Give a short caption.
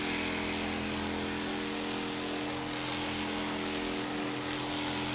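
Handheld electric Vibracussor percussion therapy device running steadily with an even motor hum as it is held against a large dog's lumbar spine.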